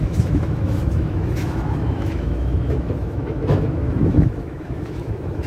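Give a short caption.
Steady noise at an LPG filling station, with several sharp metallic clicks and knocks as the propane filler nozzle is handled and fitted to the car's gas inlet.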